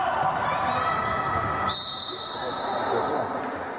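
Indoor basketball in a reverberant gym: a ball bouncing on the wooden court amid voices. About two seconds in, a long, steady, high referee's whistle blows and play stops.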